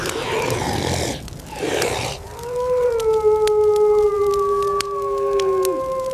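Wolf howling: one long, clear howl starting a little under two and a half seconds in and sliding slowly down in pitch, with a second howl overlapping it near the end. A rushing noise comes first, and a few sharp pops are scattered through the howl.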